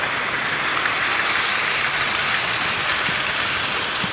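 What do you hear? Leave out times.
Hornby model trains running on the track.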